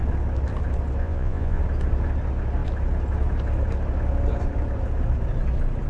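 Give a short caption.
A vehicle engine running steadily with a low rumble.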